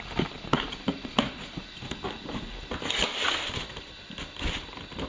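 Cardboard retail box being handled and opened by hand: scattered light taps and knocks, with a brief scraping rustle of cardboard a little over two and a half seconds in.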